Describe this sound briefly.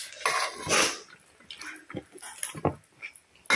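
Clinks and scrapes of fingers on a ceramic plate as rice and curry are mixed and scooped up by hand, coming in irregular short bursts, with eating sounds between them.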